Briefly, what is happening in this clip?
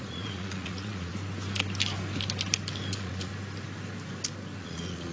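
Outdoor golf-course ambience.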